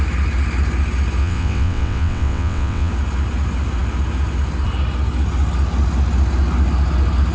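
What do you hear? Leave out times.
Diesel locomotive engine idling close by: a steady, deep, even hum that holds without change.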